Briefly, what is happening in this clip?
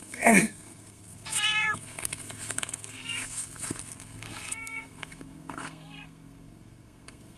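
A tortoiseshell domestic cat meowing repeatedly, about eight short meows spread out.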